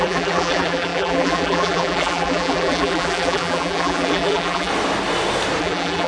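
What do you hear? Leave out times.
Steady, loud mechanical running noise of workshop machinery, unbroken, with a faint low hum under it.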